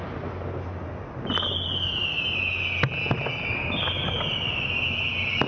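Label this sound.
fireworks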